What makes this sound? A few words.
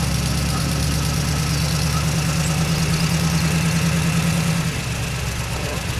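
engine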